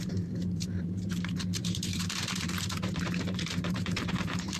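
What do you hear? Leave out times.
A hand pressing and patting a sheet of raw dough spread over baking paper in a metal tray.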